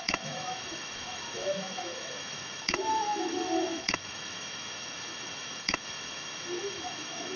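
Computer mouse button clicking: four sharp, separate clicks spread over about six seconds.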